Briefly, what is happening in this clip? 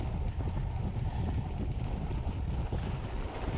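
Wind rushing over an action camera's microphone, with a low rumble as a cyclocross bike rolls over packed snow.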